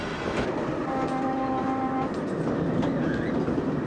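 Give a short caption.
Hershey Electric Railway interurban train running along jointed track, with a steady rolling rumble and irregular clicks and knocks as the wheels cross rail joints.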